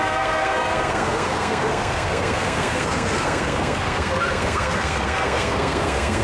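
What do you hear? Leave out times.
CSX diesel freight locomotive passing close by and sounding its air horn: two short blasts.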